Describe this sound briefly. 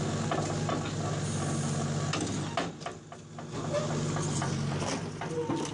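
Diesel engine of an excavator with an orange-peel grapple running steadily.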